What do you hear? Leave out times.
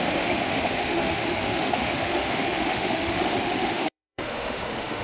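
Small mountain waterfall: water pouring steadily over a rock ledge into a pool.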